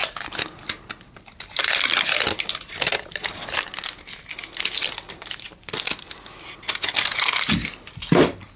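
Blu Tack packet being opened and handled: cardboard box and paper backing crinkling and tearing, with scattered small clicks. A sharp knock near the end is the loudest sound.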